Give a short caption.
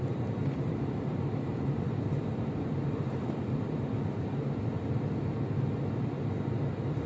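Airliner cabin noise in flight: a steady low rumble that does not change.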